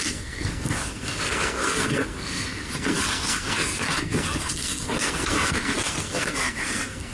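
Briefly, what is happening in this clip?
Foam packing sheets and cardboard rustling and crackling as they are handled and pulled back: a string of short, irregular, fairly quiet crackles.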